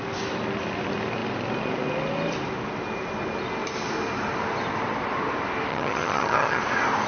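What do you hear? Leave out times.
New Flyer E40LFR electric trolleybus driving on overhead-wire power over steady road noise, its traction motor whine slowly falling in pitch as it slows into the stop.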